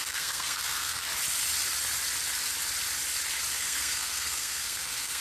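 Ribeye steaks sizzling in butter and olive oil in a cast-iron skillet, a steady frying hiss that swells for a moment about one and a half seconds in as a steak is turned over with tongs.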